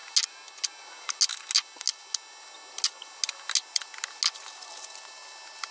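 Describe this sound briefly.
Sharp, irregular clicks of stainless safety wire and pliers being handled at a bench vise while the wire is twisted into hook hangers.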